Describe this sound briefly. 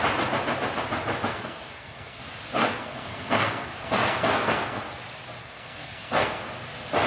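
Reading T-1 4-8-4 steam locomotive No. 2102 working under load.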